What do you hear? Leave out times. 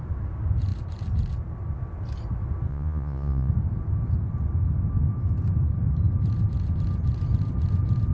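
Airbus A320-family airliner's jet engines at takeoff power during the takeoff roll and lift-off: a deep rumble that grows steadily louder.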